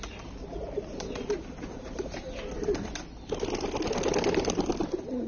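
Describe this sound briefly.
A feeding flock of domestic pigeons cooing, with a steady patter of beaks pecking grain off the ground. There is a short, louder rush of noise late on.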